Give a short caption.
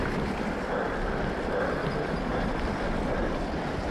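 Mountain bike ridden down a trail: steady wind noise on the microphone and tyre rumble, with frequent short knocks and rattles from the bike over bumps.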